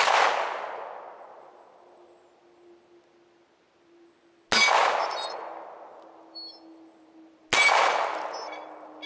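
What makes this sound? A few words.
handgun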